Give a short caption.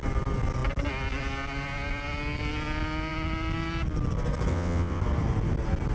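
Yamaha RX-King single-cylinder two-stroke motorcycle with a stock-style expansion exhaust, accelerating hard through several gears: the revs climb and drop back at each shift.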